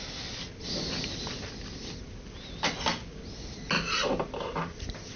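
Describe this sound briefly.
Soldering iron and solder wick worked over the chip pads of an iPhone 13 logic board.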